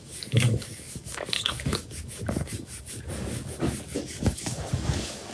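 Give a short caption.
A dog licking right up against the microphone: a quick, irregular run of wet smacking licks.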